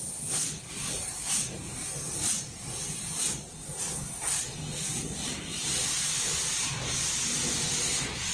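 Bystronic Bysprint 3015 laser cutter, retrofitted with a 3 kW fiber laser source, cutting sheet steel: a steady low hum under short bursts of hiss about twice a second, which merge into a continuous hiss about five and a half seconds in.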